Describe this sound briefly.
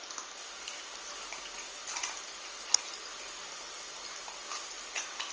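Border Collie puppy gnawing a raw carrot: faint, irregular crunches and clicks of teeth on carrot.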